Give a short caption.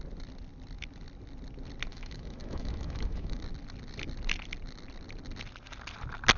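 Road and wind noise from a slowly moving vehicle, picked up by a loosely mounted keychain camera, with frequent clicks and rattles from the camera mount.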